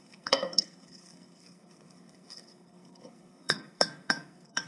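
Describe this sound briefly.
Sharp metallic knocks and clinks from hand tools working on scrap TV parts.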